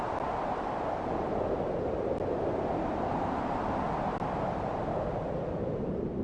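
Steady rushing noise of a storm's strong wind and heavy rain, swelling and easing a little, with no thunderclap.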